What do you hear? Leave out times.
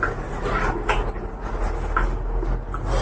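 Close-up eating sounds of a man eating rice and curry by hand: chewing and wet mouth smacks, with a few short sharp clicks.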